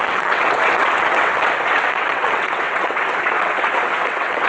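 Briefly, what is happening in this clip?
Audience applauding: loud, dense clapping that starts suddenly and keeps up evenly.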